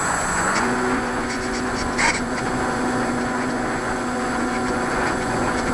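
RC model airplane's motor and propeller heard from on board during takeoff: the hum rises in pitch about half a second in as the throttle comes up, then holds steady over a rush of wind noise as the plane climbs away. A short click about two seconds in.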